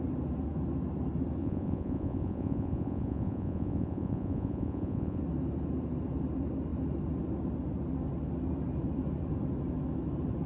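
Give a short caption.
Steady drone of a Boeing 737 airliner at cruise, heard inside the cabin.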